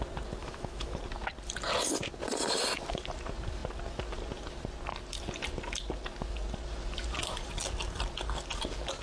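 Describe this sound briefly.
Close-miked eating sounds of black bean sauce noodles (zhajiangmian).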